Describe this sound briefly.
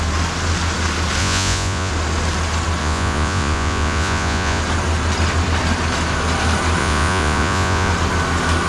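Heavy farm machinery engines running steadily: a continuous low drone with a few steady whining tones above it.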